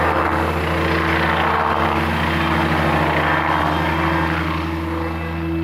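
Helicopter flying overhead, its noise swelling and then fading, over a steady low drone.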